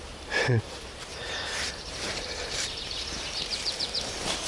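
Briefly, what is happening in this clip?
Small birds singing faintly, a run of quick high chirps and trills, over a few soft rustles of steps on the forest floor.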